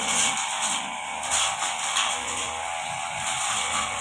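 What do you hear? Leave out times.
Backpack brush cutter running steadily, its long Tanika blade swishing through light grass and undergrowth.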